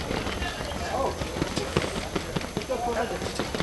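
Indistinct voices of people talking in the background, with many short, sharp clicks and taps scattered through.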